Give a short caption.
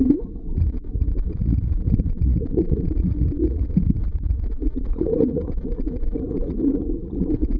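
Muffled underwater rumble and sloshing of water moving around a submerged camera, heard with almost nothing above a low pitch.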